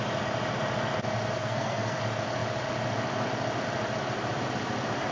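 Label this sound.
vehicle engine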